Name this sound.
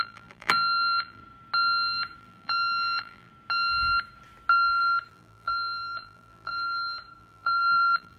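alarm keypad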